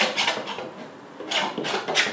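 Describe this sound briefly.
Metal painting knife scraping and dabbing thick paint across a stretched canvas.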